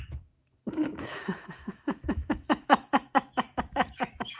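A woman laughing in a long run of quick pulses, about five a second, starting about a second in.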